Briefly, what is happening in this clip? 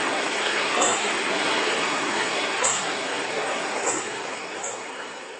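Outdoor ambience.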